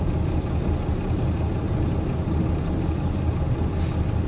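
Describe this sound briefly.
JR Hokkaido KiHa 40 series diesel railcar's engine idling steadily, an even low drone while the railcar stands still.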